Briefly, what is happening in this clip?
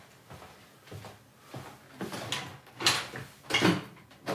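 Kitchen drawers being pulled open and pushed shut one after another, a series of wooden knocks and rattles.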